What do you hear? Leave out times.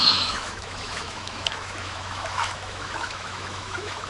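Shallow stream flowing over a stony bed, a steady rippling wash.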